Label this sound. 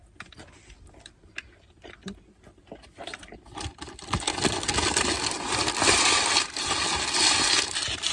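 chewing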